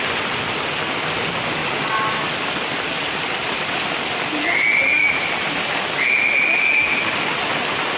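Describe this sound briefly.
Heavy rain pouring steadily onto a city street. Over it come four short, high whistle blasts.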